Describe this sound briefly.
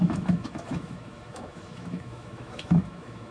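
A plastic grid mounting board is shifted and turned on a plastic box with gloved hands, making soft rustling and scraping and several sharp plastic clicks and knocks.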